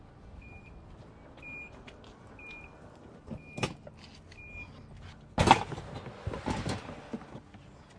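An SUV's warning chime sounding six short beeps, about one a second. About five seconds in comes a loud thud, followed by a rattling clatter of stainless steel pots and pans in a plastic bin as the load goes into the cargo area.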